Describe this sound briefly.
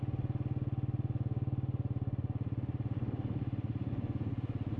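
Motorcycle engine running continuously during a ride.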